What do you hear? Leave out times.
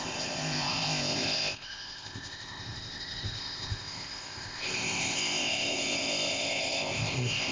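Handheld rotary carving tool with a bur grinding into a wooden owl carving, repeatedly pressed in and eased off. Its motor whine falls and rises in pitch as the load changes, with loud stretches of high grinding noise while the bur cuts.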